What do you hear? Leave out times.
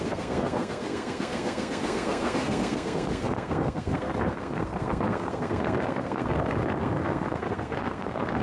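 Wind buffeting a microphone held out of the window of a moving steam-hauled passenger train, over the steady running noise of the coaches on the rails.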